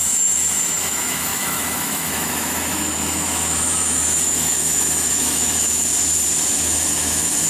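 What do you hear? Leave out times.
South Western Railway Class 159 diesel multiple unit pulling away under power, its diesel engines throbbing under a high steady whine. It fades steadily as the train draws away down the line.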